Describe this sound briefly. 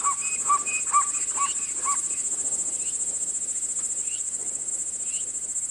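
Steady high-pitched chorus of insects such as crickets, the wildlife ambience of the scene.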